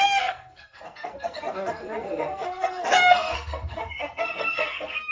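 Chickens clucking and squawking, several calling at once, agitated and worked up, with a dull bump about three seconds in.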